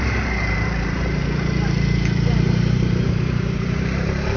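A small motor running steadily, a low even hum that starts at once and stops just before the end.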